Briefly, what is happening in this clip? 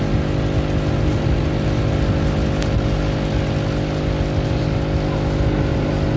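Steady electric hum with a buzz from grow-tent equipment running, its small circulation fan among it.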